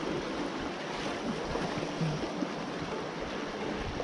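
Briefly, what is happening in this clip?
Fast-running creek water, high and turbulent, making a steady rushing noise, with wind gusting on the microphone.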